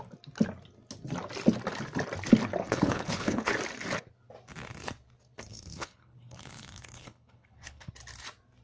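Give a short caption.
Irregular crackling and rustling from a household object being handled, like something being crumpled, in uneven bursts with several short pauses.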